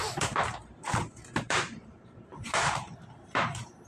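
Irregular sharp knocks and snaps, about seven in four seconds and unevenly spaced, from breadnut picking on and around a corrugated iron roof.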